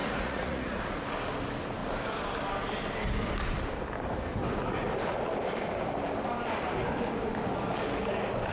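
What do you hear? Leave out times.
Indoor inline hockey rink sounds: indistinct voices in the hall, with scattered knocks and clicks of sticks and pucks and the roll of inline skate wheels on the plastic tile floor.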